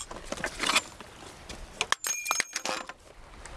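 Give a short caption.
Small bite bell on a shore-fishing rod tip jingling in several short rings as the rod is worked and the line is tugged.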